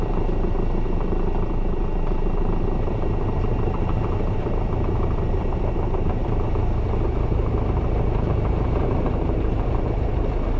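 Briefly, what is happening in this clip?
Airbus EC135 twin-turbine helicopter in flight on a landing approach, heard from inside the cockpit: steady rotor and engine noise with a deep rumble and a faint high whine, as it slows and descends toward the landing point.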